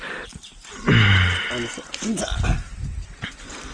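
A man's short vocal sound about a second in, followed by a few fainter voice fragments and soft low thumps.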